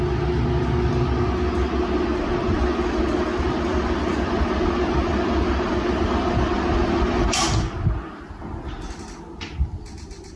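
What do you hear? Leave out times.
A row of electric table fans switched on with a series of switch clicks. Their motors hum and the blades blow a steady rush of air together.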